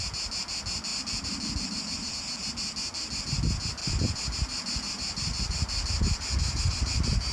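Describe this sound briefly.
A steady, high-pitched chorus of summer insects with a rapid, even pulsing.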